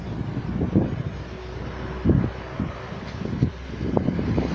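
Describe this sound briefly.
Wind gusting on the microphone in low, irregular buffets, over traffic on a road below.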